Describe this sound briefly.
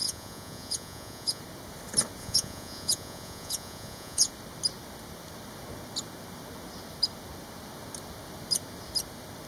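Five-day-old barn swallow nestlings peeping.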